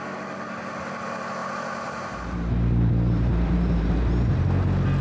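A quiet steady machine hum, then about two seconds in a louder low rumbling drone whose pitch shifts once near the end.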